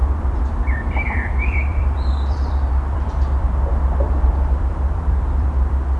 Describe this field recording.
Listening to the blackbird and to the mysterious throbbing bass in this spot, then walking under the bridge in cool shadow where footsteps reverberate. Trains pass by